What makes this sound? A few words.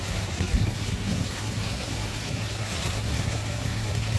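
rain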